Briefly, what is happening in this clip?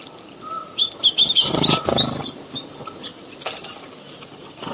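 Small songbirds at a feeder: several short bursts of high chirps and twitters, with the flutter of wingbeats as birds fly in and land.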